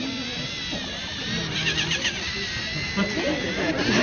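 Small electric motors of LEGO Mindstorms sumo robots whining steadily as the two robots push against each other. Spectators' voices chatter throughout, with a brief high-pitched voice about two seconds in.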